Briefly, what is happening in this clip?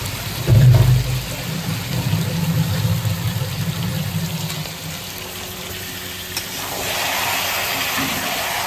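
Raw chicken pieces sizzling in hot oil and masala paste in a steel wok.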